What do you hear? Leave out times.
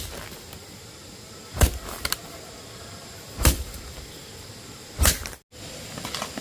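A hoe blade chopping into hard earth.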